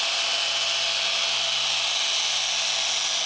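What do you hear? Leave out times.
SPTA 15 mm dual-action polisher running steadily with a foam pad on car paint: a steady high-pitched motor whine.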